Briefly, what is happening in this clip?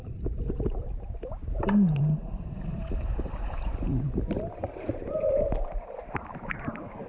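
A person jumps from about 25 feet into a cenote with a GoPro. There is a sharp splash at the water entry.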